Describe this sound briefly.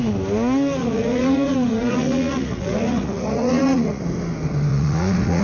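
Polaris snowmobile engine, heard from on the sled, revving up and down over and over as it is ridden through deep powder.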